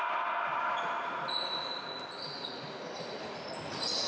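Echoing sports-hall noise of an indoor game, with high squeaks from players' shoes on the court floor through the second half.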